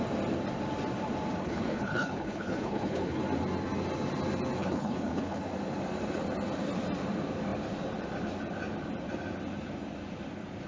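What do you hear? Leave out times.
Gornergrat Railway electric cogwheel train pulling out and running past.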